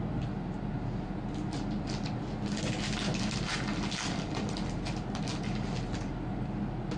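Beaded jewellery being handled: a run of light clicks and rustles, densest around the middle.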